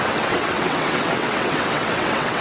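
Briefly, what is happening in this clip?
Rushing white water, a loud steady hiss of flowing, churning water with no breaks.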